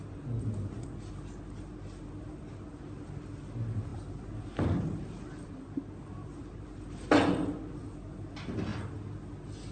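Three short, dull thumps over a steady low hum. The loudest comes about seven seconds in, with smaller bumps before it.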